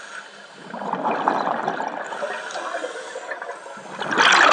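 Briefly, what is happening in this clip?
A scuba diver breathing through a regulator underwater.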